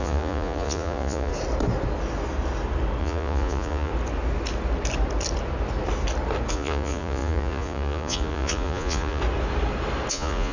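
Close-up chewing and wet mouth clicks of a man eating rice and fish curry by hand, over a low steady hum. Two sharp, louder clicks stand out, about two seconds in and near the end.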